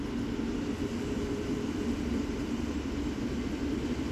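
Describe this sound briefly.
A bus's diesel engine heard from inside the cabin while driving on the road, running with a steady low drone.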